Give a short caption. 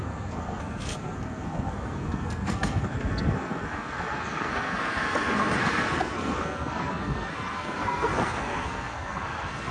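Road traffic passing on a multi-lane causeway, heard through wind buffeting the microphone of a camera carried on a moving bicycle.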